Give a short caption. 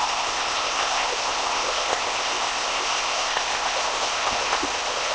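Small forest stream flowing steadily, an even rush of running water.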